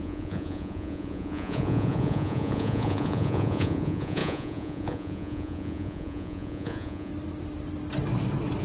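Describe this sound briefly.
Semi-automatic can seaming machine running with a steady motor hum.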